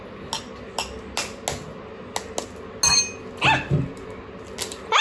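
A fork tapping on an eggshell to crack it: a string of sharp clicks, about eight taps. Near the end come two short high-pitched cries that rise and fall, the second being the loudest sound.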